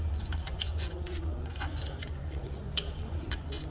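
Irregular light metallic clicks and scrapes as a slim magnetic pickup tool is worked inside a threaded sump plug hole, fishing for the broken-off tang of a Helicoil insert. A steady low hum runs underneath.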